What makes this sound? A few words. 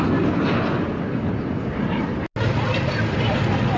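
roller coaster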